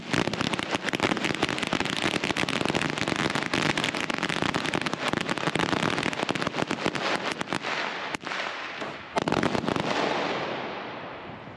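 Firecracker chain going off: a rapid string of sharp cracks lasting about eight seconds, a brief lull, then a final dense burst that fades out. The chain stops there and does not fire any further.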